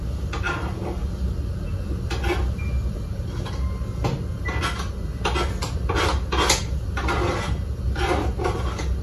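Irregular light clicks and brief rustles of kitchen handling around a saucepan on the stove, coming more often in the second half, over a steady low hum.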